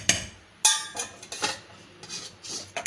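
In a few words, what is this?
pouring liquid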